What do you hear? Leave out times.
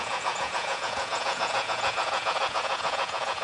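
Sound decoder of an HO-scale Union Pacific Big Boy 4-8-8-4 model playing steam-locomotive exhaust chuffs through its small speaker: a fast, even beat as the model runs.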